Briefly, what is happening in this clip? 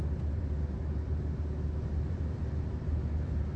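Steady low drone of engine and tyre noise heard from inside a moving car's cabin at highway speed.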